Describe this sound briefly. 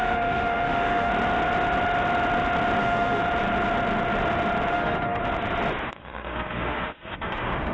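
FPV quadcopter's motors whining at a steady pitch over the hiss of the analog video link.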